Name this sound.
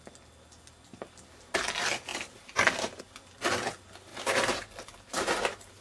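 footsteps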